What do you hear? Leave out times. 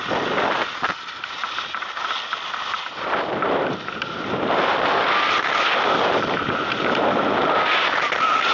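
Wind buffeting the microphone of a downhill skier, mixed with the hiss and scrape of skis on packed snow.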